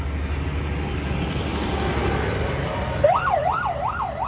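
Tractor engines run with a steady low rumble as they pass. About three seconds in, an emergency-vehicle siren starts up with a fast yelping rise and fall, about three cycles a second, and keeps going.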